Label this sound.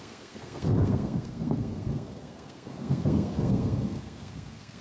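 thunderstorm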